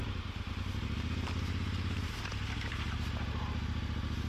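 Yamaha Ténéré 700 World Raid's parallel-twin engine running steadily at low revs while the bike moves slowly, with a brief dip in engine sound a little over two seconds in.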